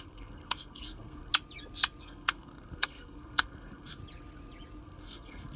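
Black-headed caique giving a run of short, sharp chirps about every half second, with faint little squeaks between them, as it plays on its back.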